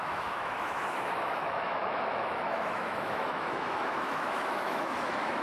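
Four-engined Airbus A380 on final approach with its gear down, its jet engines making a loud, steady rushing roar.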